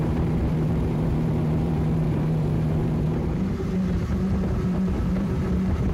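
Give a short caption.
Motorboat engine running loud and steady under way, heard on board with a rush of wind and water.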